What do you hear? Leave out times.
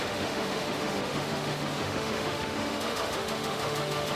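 Smit Textile terry-towel weaving looms running at full speed: a loud, fast, even mechanical clatter.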